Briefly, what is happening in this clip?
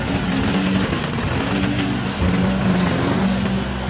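Honda walk-behind lawn mower's single-cylinder four-stroke engine running steadily under load as it cuts through tall, overgrown grass.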